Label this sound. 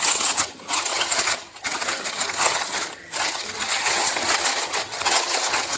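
plastic bag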